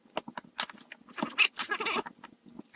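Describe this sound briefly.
A chef's knife cutting onions on a wooden cutting board: irregular sharp knocks of the blade meeting the board, with some rustling of onion skin.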